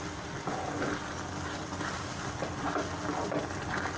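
Wooden spatula stirring wet spinach and peas in a nonstick kadhai: faint, soft scrapes and squelches, several separate strokes.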